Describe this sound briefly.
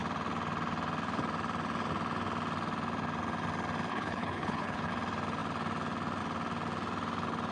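An engine running steadily, with a fast, even knocking rattle and a steady hum that do not change in level.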